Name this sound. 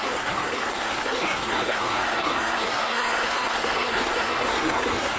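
running water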